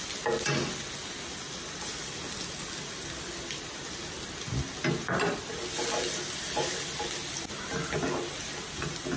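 Minced garlic sizzling steadily in hot oil in a pan, stirred with a wooden spatula that gives a few short knocks and scrapes against the pan.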